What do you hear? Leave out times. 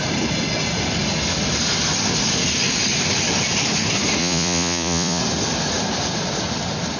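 Freight train wagons rolling past close by: a steady, dense rumble of wheels on the rails.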